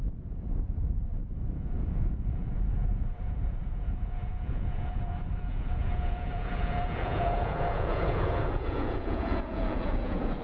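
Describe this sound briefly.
Boeing 787-8 Dreamliner's twin turbofan engines at takeoff thrust as the jet lifts off and climbs past: steady, loud engine noise over a deep rumble.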